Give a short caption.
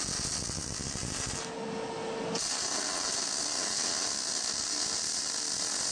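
MIG welding arc crackling on steel in four long runs.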